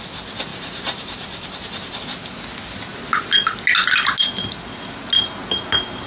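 A paintbrush swished in a glass jar of rinse water, clinking against the glass several times from about three seconds in, with two more clinks near the end. Before that, faint brushing of thick gouache on paper.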